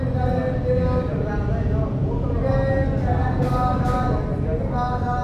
Kallang, Singapur - drone log 17/02/2013 b
Sri Srinivasa Perumal-Temple
(zoom h2, build in mic)
Singapore, 17 February 2013